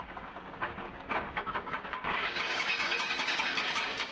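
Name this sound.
hydraulic breaker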